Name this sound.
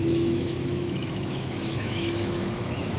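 birds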